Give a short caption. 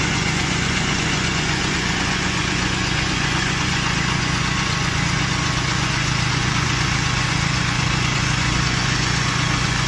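Small petrol engine of an airless road-marking machine running steadily as it drives the paint pump, with the spray guns hissing.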